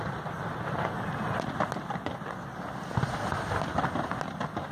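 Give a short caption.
Aerial fireworks display: many sharp bangs from bursting shells, irregularly spaced, several in quick succession at times, over a steady background noise.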